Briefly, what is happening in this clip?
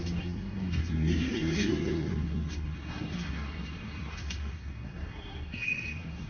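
Indistinct voices over a steady low rumble of vehicle noise.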